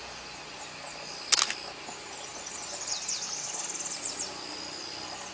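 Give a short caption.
Tropical forest ambience: small birds chirping and trilling high-pitched throughout, with a few sharp clicks.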